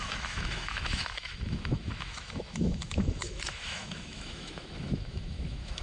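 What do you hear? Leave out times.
KTM 500 EXC-F dirt bike rolling slowly over a dirt trail: a low rumble with irregular knocks and crunches from the tyres and chassis.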